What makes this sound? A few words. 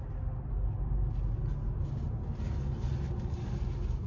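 car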